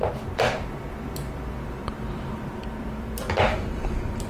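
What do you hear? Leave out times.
A few scattered clicks of a computer mouse, faint against low room noise.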